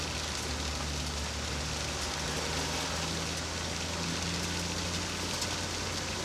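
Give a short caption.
Škoda Fabia RS TDI's turbodiesel engine running steadily at low revs, heard from inside the cabin under a constant hiss.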